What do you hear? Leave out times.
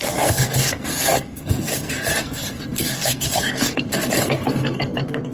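Repeated rubbing strokes of a cleaner on the black plastic body of a Kodak Instamatic 300 camera, scrubbing off white oxidation.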